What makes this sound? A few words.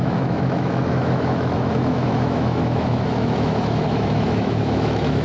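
tank engine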